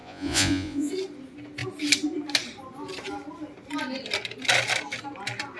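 Tray of a slim Cocopa external USB DVD drive being opened and a DVD laid on it and pressed onto the centre hub: a scattered series of light plastic clicks and taps.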